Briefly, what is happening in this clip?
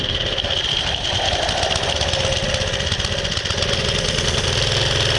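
Vintage mini bike's Briggs & Stratton single-cylinder engine running while the bike is ridden, its note dipping and picking up again a few times as the throttle changes.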